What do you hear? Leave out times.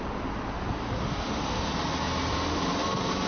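The exhaust note of a Subaru Impreza hatchback 2.0i-S's 2.0-litre boxer (horizontally opposed) four, heard at the tailpipe. The engine revs up slowly in a stationary free-rev, rising in pitch and growing louder.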